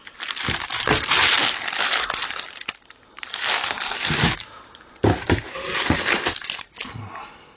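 Clear plastic bags of small steel hub parts crinkling as they are handled and rummaged through, in several bursts with a few sharp clicks.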